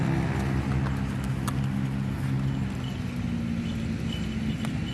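Steady hum of a motor vehicle engine running, with a single sharp click about one and a half seconds in.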